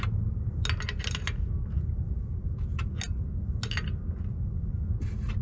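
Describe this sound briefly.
Metal hand tools clinking: a socket and combination wrench being fitted and shifted on an engine sensor, giving scattered sharp clicks and small clusters of clinks over a steady low rumble.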